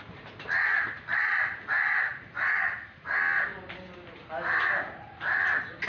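A crow cawing: seven harsh calls, a run of five about half a second apart, a short pause, then two more.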